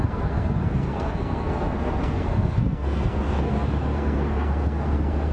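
Hong Kong double-decker electric tram running, heard from its upper deck: a steady rumble of the tram on its rails mixed with street traffic noise. A deeper low hum sets in about halfway through.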